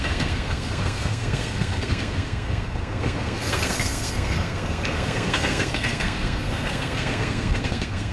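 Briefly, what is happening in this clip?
Double-stack intermodal well cars of a long freight train rolling past at close range: a steady heavy rumble of steel wheels on rail, with scattered clanks and clacks from the wheels and cars.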